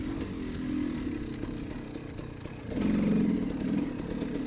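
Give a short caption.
Dirt bike engine revving up and down repeatedly as it is ridden along a trail, with the pitch rising and falling through the throttle changes.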